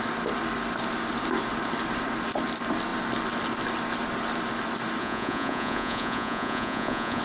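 Diced vegetables, flour roux and red wine sizzling gently in a stainless steel pan as a wooden spoon stirs them, with a few scattered soft clicks of the spoon against the pan; the wine is cooking down so its alcohol evaporates.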